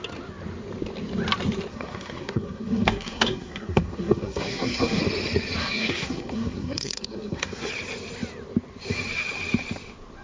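Spinning reel cranked in several short bursts with pauses between them, its gears whirring, as in a stop-and-go lure retrieve. Before that come a few sharp clicks and knocks of gear being handled.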